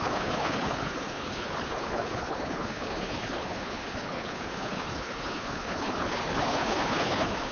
Av. Alacant, Cullera, Valencia, España - Anochecer en la Playa de Cullera
Anochecer en la playa de Cullera. Dando un paseito y nos paramos para grabar un ratito al lado de la orilla mientras el sol se ponía a nuestras espaldas.
Disfrutando cerca del sonido de mi mar :)